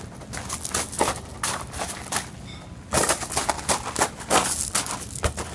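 Crunching footsteps and a soccer ball scuffing on loose gravel, an irregular run of short scrapes and crunches as a child dribbles.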